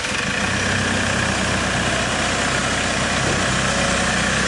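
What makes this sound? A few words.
diesel engine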